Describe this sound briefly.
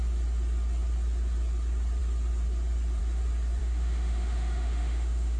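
Volkswagen Beetle's engine idling, heard inside the cabin as a steady, even low drone.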